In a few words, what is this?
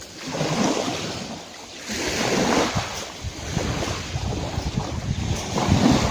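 sea waves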